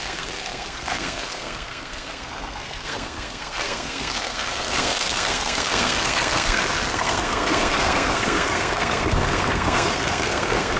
north east from Funchal - water pipe
water spewing forcefully form a plastic pipe.
Funchal, Portugal, 6 May 2015, ~12:00